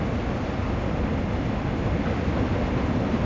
2022 trainstation atmopheric+rolltreppe 001
field recording at a train station with escalator sounds
ambiance, ambient, escalator, field-recording, passenger-train, rail, railroad, railway, train, train-station